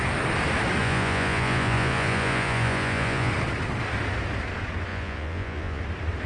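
Ford Fiesta ST driving on a winding road: steady road and tyre noise over a low engine drone. The hiss eases off about four seconds in.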